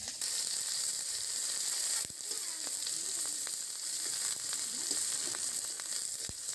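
Sliced onion and green chillies sizzling in hot oil in a metal wok, growing louder about half a second in. A flat spatula stirs them and scrapes against the pan, with a couple of sharp clicks of metal on metal.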